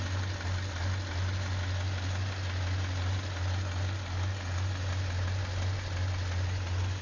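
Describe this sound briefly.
Massey Ferguson tractor's Perkins V8 diesel engine idling steadily, with a deep even throb.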